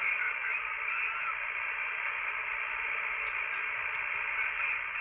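Steady receiver hiss from a Yaesu FT-One HF transceiver's speaker, band noise with no signal in it, held to the narrow voice passband. A few faint clicks come in the second half as keypad buttons are pressed to enter a new frequency.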